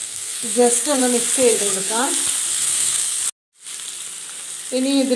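Sliced onions and green chillies frying in an aluminium kadai, a steady sizzle, stirred with a wooden spatula. The sound cuts out completely for a moment just before three and a half seconds in.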